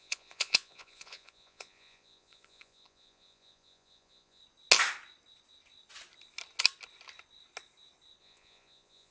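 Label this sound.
air rifle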